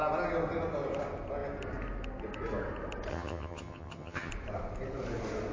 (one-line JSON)
{"title": "Ascoli Piceno AP, Italia - wld - in the chiostro", "date": "2013-07-18 18:07:00", "description": "in the cloister of the Palace of the Captains, the town hall of the city\nEdirol R-09HR", "latitude": "42.85", "longitude": "13.58", "altitude": "162", "timezone": "Europe/Rome"}